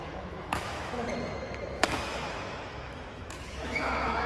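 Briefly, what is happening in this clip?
Badminton rally on an indoor court.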